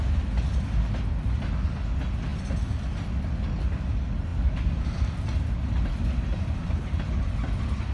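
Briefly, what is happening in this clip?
Empty covered hopper cars of a freight train rolling past: a steady low rumble of steel wheels on the rails, with faint scattered clicks.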